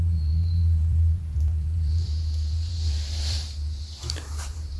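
Low steady hum, with a faint soft rustle about three to four seconds in.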